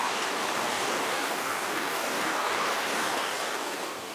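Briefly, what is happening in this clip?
Sea surf washing and breaking close by, a steady rush of water. It comes in three surges, with two short lulls between them.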